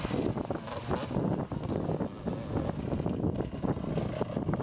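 Motocross bikes' engines running and revving on the track, half buried under heavy wind noise on the microphone.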